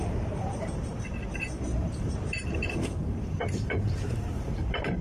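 Small metal parts clinking as they are handled and fitted at a truck's rear wheel hub: about five sharp clinks spread over a few seconds.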